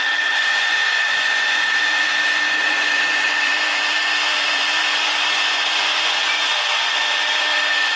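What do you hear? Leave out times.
CNC router spindle running at high speed with a steady high whine while its bit engraves lettering into a wooden board.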